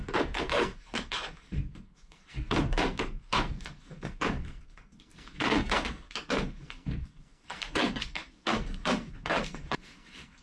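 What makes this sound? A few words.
duct tape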